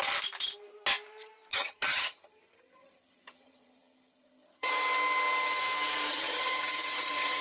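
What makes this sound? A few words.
table saw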